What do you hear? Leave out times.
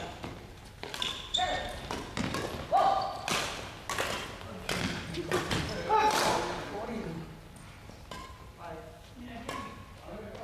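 Badminton play in a large hall: sharp racket strikes on the shuttlecock and thuds, irregularly spaced, with voices in the background throughout.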